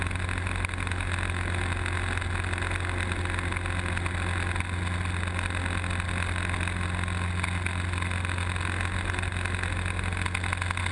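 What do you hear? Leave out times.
Light aircraft's piston engine and propeller running steadily, heard from inside the cockpit.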